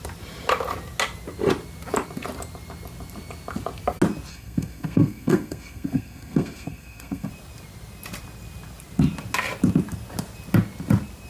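Irregular light taps, knocks and clatters as a cat paws and noses at a plastic object on a wooden desk, coming in short flurries and thinning out near the end.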